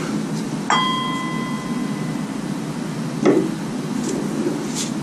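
A single sharp metallic clink that rings on briefly with a clear bell-like tone, then a duller knock a couple of seconds later: metal parts and tools touching as a harmonic balancer is fitted onto the crankshaft nose. A low steady hum sits beneath.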